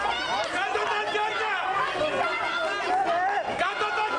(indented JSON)
{
  "title": "Athens, Exarchia - Police arresting writer Dimitris Papachristou - 21.10.2009",
  "date": "2009-10-21 22:00:00",
  "description": "Police arresting the writer Dimitris Papachristou in front of Cafe Floral at Exarchia Square.",
  "latitude": "37.99",
  "longitude": "23.74",
  "altitude": "94",
  "timezone": "Europe/Athens"
}